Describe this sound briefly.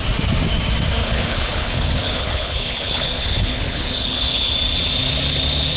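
Align T-Rex radio-controlled helicopter's motor and rotor spooling up on the ground.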